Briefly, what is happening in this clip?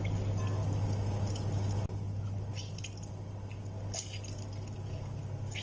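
A spoon pressing and scraping into a halved orange, squishing the pulp while juice drips into a glass bowl: a few short wet squelches and clicks.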